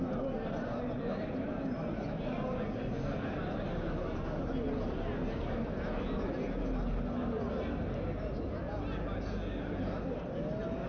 People having nice time in a square in the district of Gracia, Barcelona, during night.
Barcelona, Spain, 7 January 2011